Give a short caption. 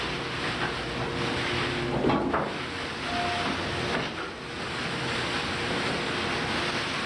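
Loud, steady hissing rush of noise, with faint steady tones beneath it.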